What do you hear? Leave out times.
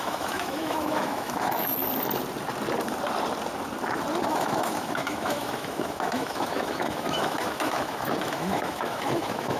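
Cyclocross bikes riding past over a dirt track covered in fallen leaves, with many scattered clicks and rattles, under indistinct voices.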